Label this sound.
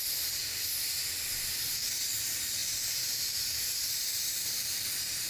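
spray gun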